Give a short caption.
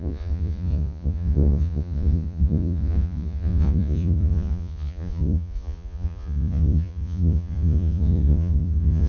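Wind buffeting the camera's microphone: a loud, gusty low rumble that keeps rising and falling.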